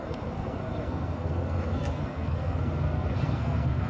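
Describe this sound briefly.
Low diesel train engine rumble that grows steadily louder as a train approaches along the tracks.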